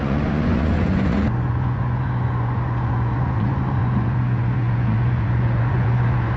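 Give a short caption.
Outdoor ambience in several short spliced segments, mostly a steady low rumble with road traffic.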